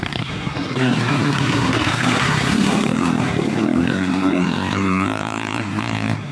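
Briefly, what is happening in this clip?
Dirt-bike engines revving hard as riders accelerate through the corners of a dirt track, the engine note climbing and dropping with the throttle.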